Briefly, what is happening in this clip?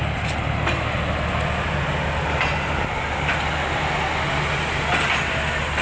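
Passenger train coaches rolling past at low speed: a steady low rumble with short, irregular clicks and knocks from the wheels on the track.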